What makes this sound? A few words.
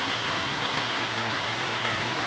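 model train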